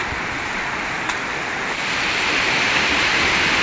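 Steady rush of water, with a couple of faint ticks in the first second and a half; it gets louder about two seconds in.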